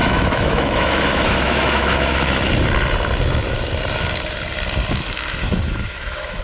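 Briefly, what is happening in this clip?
Helicopter running close by.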